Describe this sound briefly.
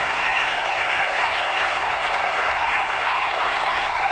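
A large live audience applauding steadily, a dense wash of clapping at the close of a comedy set.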